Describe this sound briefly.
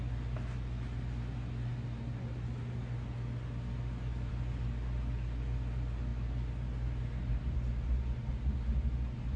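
Steady low mechanical hum with a hiss, as of room machinery such as ventilation or cooling equipment, with a few faint clicks from knife work on a plastic cutting board.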